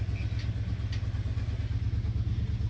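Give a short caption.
1972 Chevy C10's original 402 big-block V8, long dormant, running as the truck is driven slowly, heard from inside the cab as a steady low pulsing exhaust note.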